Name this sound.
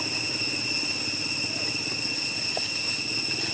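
insects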